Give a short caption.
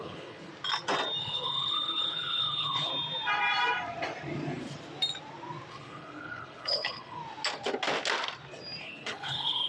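An emergency vehicle's siren wailing.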